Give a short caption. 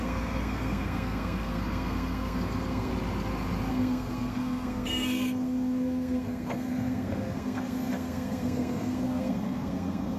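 Steady diesel engine noise from heavy earthmoving machinery, a dump truck and a crawler excavator working.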